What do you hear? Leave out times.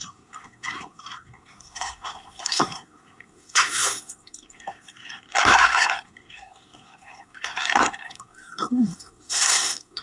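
Crispy fried chicken being pulled apart by hand and bitten, the batter crackling and crunching in scattered short bursts.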